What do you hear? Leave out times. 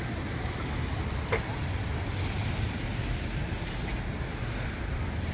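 Steady low rumble of road traffic, with wind on the microphone.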